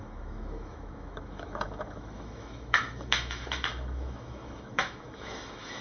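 An Irish setter's claws clicking on a laminate floor as it walks: a quick run of sharp clicks about two and a half seconds in, then a couple of single clicks near the end.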